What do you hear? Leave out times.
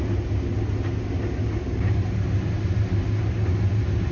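Combine harvester heard from inside the cab, its engine working steadily under heavy load while threshing corn.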